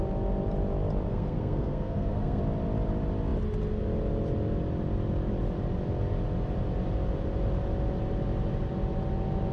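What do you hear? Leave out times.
Turbocharged four-cylinder hot-hatch engine under full-throttle acceleration through the gears. Revs climb steadily in each gear.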